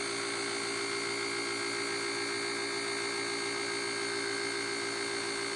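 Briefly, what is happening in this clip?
Travelman T1 jump starter's built-in 12 V air compressor inflating a car tyre.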